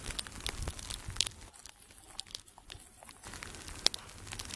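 Scattered small sharp ticks and light crunching of sleet and wet snow, with a low rumble in the first second and a half.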